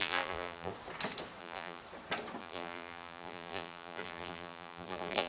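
Light metal clinks and clicks of steel parts, bolts and nuts being handled as a flat-bar bracket is fitted and bolted by hand; quiet and scattered, a few every second or so.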